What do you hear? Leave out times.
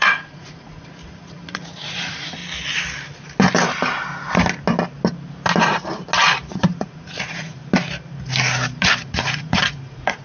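Irregular knocks and clatter against a stainless-steel ice cream canister as ice cream is packed into it by hand.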